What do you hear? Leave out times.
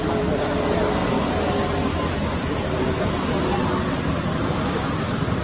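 Steady outdoor background noise with faint, indistinct voices in the distance.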